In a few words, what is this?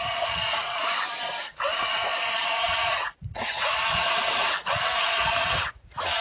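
rc excavator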